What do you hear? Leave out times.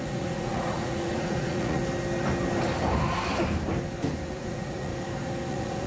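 An OKK HM4 horizontal machining center running.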